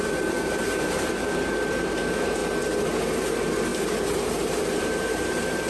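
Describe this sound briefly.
The built-in blower fan of a Gemmy Airblown inflatable running at full speed as it inflates the decoration: a steady high whine over a rushing hum.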